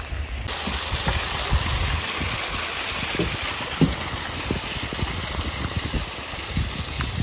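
Small waterfall splashing down a rock face: a steady rush of water that comes in suddenly about half a second in, with low rumbling underneath.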